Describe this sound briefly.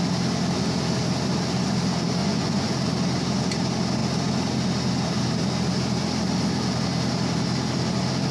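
Piston engine and propeller of a single-engine light aircraft droning steadily, heard from inside the cockpit on approach to landing.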